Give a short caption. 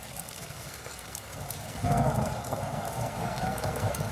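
Rain falling in a steady patter.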